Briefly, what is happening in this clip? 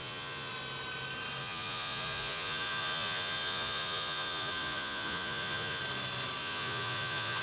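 Small electric RC helicopter (WL912 4-channel) whining continuously as it lifts off and flies.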